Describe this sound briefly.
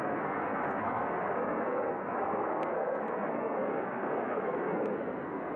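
Jet noise from a Sukhoi Su-35 fighter's two turbofan engines in flight overhead.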